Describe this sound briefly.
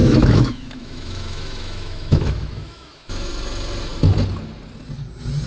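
Cordless drill boring through the sheet-steel wall of a combine grain tank with a twist bit.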